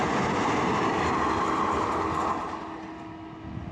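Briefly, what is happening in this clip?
Indian Railways express passenger coaches passing at high speed: a steady rush of wheels on rail with clickety-clack over the joints.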